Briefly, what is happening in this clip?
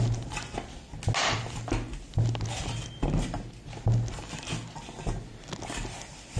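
Hands kneading atta dough in a stainless steel bowl: irregular knocks and clanks of the metal bowl shifting against a wooden table as the dough is pressed and turned, a few of them ringing briefly.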